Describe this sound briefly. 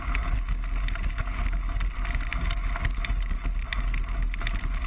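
Wind buffeting the microphone of an action camera riding on a mountain bike as it rolls down a gravel track, with a heavy, steady rumble and constant small rattles and clicks from the tyres and mount on the loose stones.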